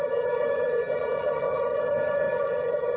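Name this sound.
siren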